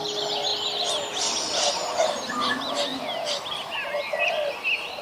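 A chorus of many birds calling at once: quick, overlapping high chirps with repeated lower calls underneath.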